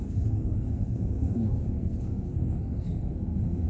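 Car cabin noise while driving: a steady low rumble of the engine and tyres on the road.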